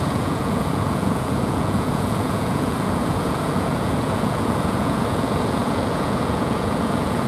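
Motors of outrigger fishing boats running hard through the surf, a steady rumble mixed with the wash of breaking waves.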